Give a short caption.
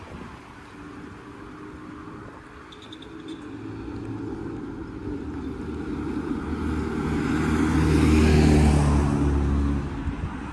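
Street traffic: several cars pass one after another, each rising and fading with engine hum and tyre noise.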